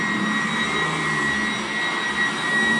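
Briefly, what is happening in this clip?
Upright vacuum cleaner running steadily while it is pushed over carpet for pre-vacuuming: a high, even motor whine over a lower rumble that shifts with the strokes.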